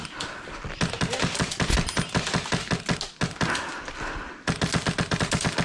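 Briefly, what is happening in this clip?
Airsoft rifle, a Wolverine MTW running on high-pressure air, firing rapid bursts of sharp shots.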